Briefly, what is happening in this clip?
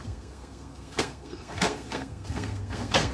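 A spoon scraping and knocking against a stainless steel skillet as a thick breadcrumb-and-seafood stuffing is stirred.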